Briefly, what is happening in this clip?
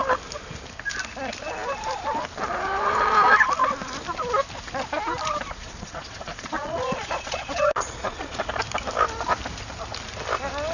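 A flock of backyard chickens clucking and calling on and off as they feed together, with louder bursts of calls now and then.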